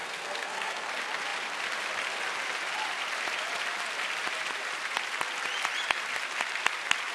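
Large audience applauding steadily, with a few louder individual claps standing out in the second half.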